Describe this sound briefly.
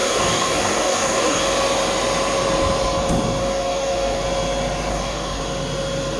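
Kaeser SX 6 4 kW rotary screw air compressor running with a steady mechanical drone and hum.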